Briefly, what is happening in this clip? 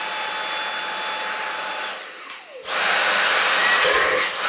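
Dyson V7 cordless vacuum's motor, fitted with an aftermarket HEPA post-motor filter, running with a steady high whine.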